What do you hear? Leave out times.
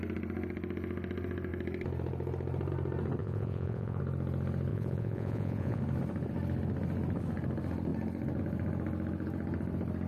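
Riverboat engine running steadily under way, heard on board, with a low even drone and hiss of water and wind.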